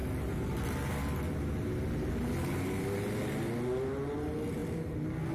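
A motor vehicle engine running close by over a steady low rumble, its pitch slowly rising and falling as it revs.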